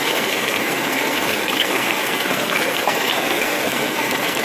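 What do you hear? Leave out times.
Shallow stream running and trickling over rocks, a steady rush of water.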